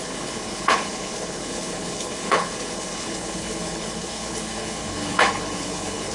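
Three sharp single knocks of kitchen utensils, well spaced: about half a second in, near the middle, and near the end, over a steady low kitchen hum.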